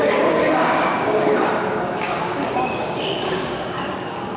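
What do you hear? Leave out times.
Badminton rally.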